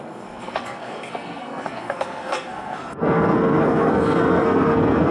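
Restaurant table sounds with a few light clinks of dishes, then an abrupt cut about two and a half seconds in to a steady, louder rush of road noise from a car driving on a highway, with a steady hum through it.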